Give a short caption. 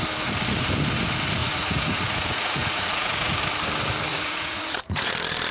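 Cordless drill running steadily under load while fastening a rub rail insert to a boat's hull.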